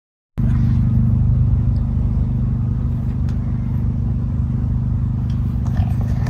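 A neighbouring campsite's RV generator running with a steady low hum, heard from inside a tent. It comes in after a moment of silence and drops in level near the end.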